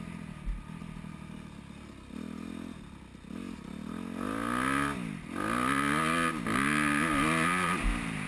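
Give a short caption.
2009 Yamaha YZ250F's four-stroke single-cylinder engine revving up and falling back over and over as the bike is ridden around a motocross track. Several stretches of loud rushing noise come over the engine, with a few sharp knocks.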